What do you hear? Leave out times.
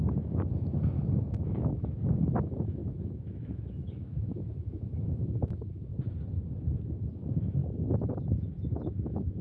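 Strong wind buffeting the microphone: a loud, gusting low rumble that swells and dips unevenly, with short thumps as gusts hit.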